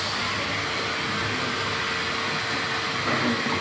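Canister vacuum cleaner running steadily: a constant motor hum with a rushing air hiss.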